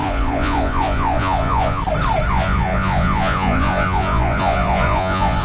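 Fire truck siren sounding in quick falling sweeps, about four a second, over the low steady hum of the truck's engine, heard from inside the cab.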